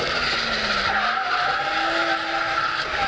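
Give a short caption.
Drift car heard from inside the cabin: the engine revving hard, its pitch falling and climbing again several times, over the steady squeal of tyres sliding through the drift.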